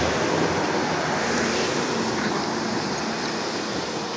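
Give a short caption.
Wind noise on the microphone outdoors.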